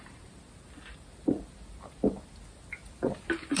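A person drinking: two faint, short swallows about a second and a half and two seconds in, then small mouth and breath sounds near the end.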